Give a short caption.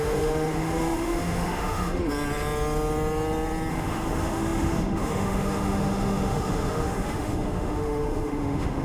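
Small two-stroke 50cc dirt bike engine, stock, heard from on the bike while riding. It revs up hard.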